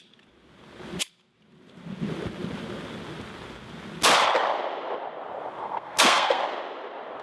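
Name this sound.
pistol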